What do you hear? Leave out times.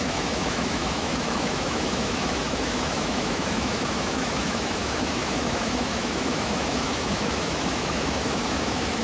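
Small forest stream running over rocks and trickling down little cascades, a steady rush of water.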